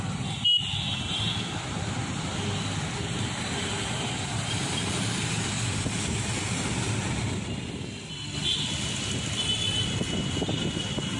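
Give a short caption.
Steady road and traffic noise heard from inside a moving car.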